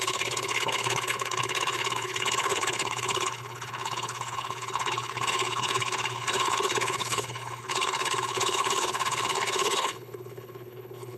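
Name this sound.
scroll saw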